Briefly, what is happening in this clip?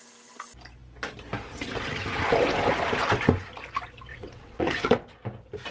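Kitchen tap running onto spinach in a plastic basin in a stainless steel sink as the leaves are rinsed.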